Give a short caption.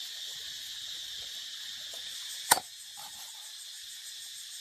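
Steady chorus of insects, crickets or cicadas, running high and even throughout.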